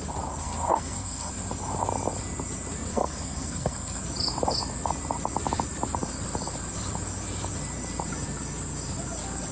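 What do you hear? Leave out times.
Crickets trilling steadily in a high, unbroken tone, with scattered faint clicks and knocks.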